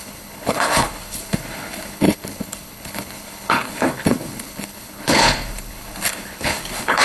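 A leather strap being cut to length on a cutting board. Several short, sharp knocks and clatters come from tools on the workbench, the loudest about two-thirds of the way through.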